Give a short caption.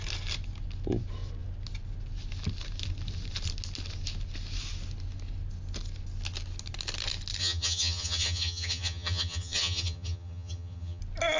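Foil Pokémon booster-pack wrappers crinkling and tearing as they are handled and opened by hand, with scattered sharp crackles and one louder snap.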